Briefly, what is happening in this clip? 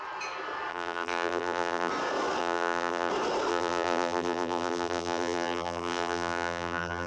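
Metra commuter train sounding its horn as it approaches.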